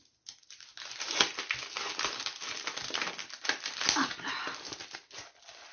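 Packaging crinkling and rustling as it is handled and unwrapped. The crinkling starts about half a second in, runs dense for several seconds and eases off near the end.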